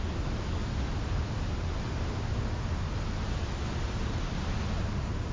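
Loud, steady rush of a large waterfall crashing into a churning pool, heard from right beside its base.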